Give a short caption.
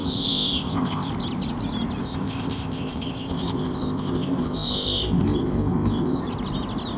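Songbirds calling.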